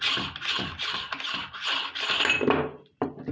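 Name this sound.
marbles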